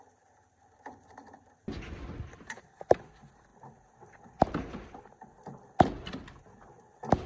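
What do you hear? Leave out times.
Bristle paintbrush scrubbing the soapy plastic back cover of an old Panasonic CRT television.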